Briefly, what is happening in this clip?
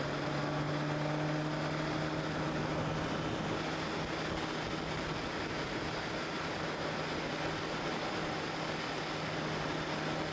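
Motorcycle engine running at a steady pitch while riding, over a constant rush of wind and road noise.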